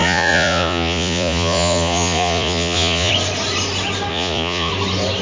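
A flock of small aviary birds chirping and calling in many short, overlapping notes, over a steady low hum.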